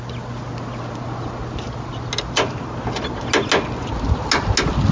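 Hand-fitting of a hooked hold-down bracket in a truck's engine bay: about five sharp clicks and light knocks of the parts spread over the second half, with dull handling bumps near the end over a faint steady low hum.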